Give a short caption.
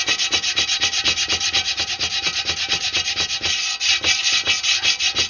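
Hand sanding block with sandpaper rubbed in fast, even back-and-forth strokes over cured JB Weld filler on a Yamaha FZR's aluminium wheel rim, knocking down the high spots of a dent repair.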